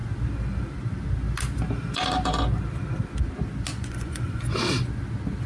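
Handling noises on a wooden desk as small items are put down and moved: a few light clicks and knocks, the sharpest about two seconds in and a fainter one near the end.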